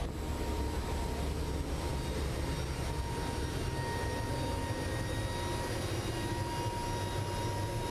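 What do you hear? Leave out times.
Steady, muffled helicopter engine and rotor noise heard from inside the cabin.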